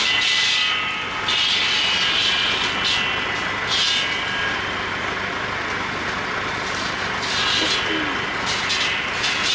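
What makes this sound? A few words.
circular saw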